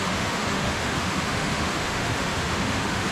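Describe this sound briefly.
Waterfall: a steady rush of falling water that holds an even level throughout.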